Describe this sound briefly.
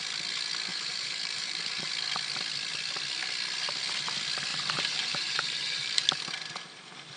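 Mountain bike being ridden, with rattles and sharp clicks from the bike.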